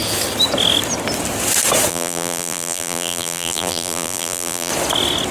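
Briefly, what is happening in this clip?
Footsteps crunching through dry grass and crop stubble.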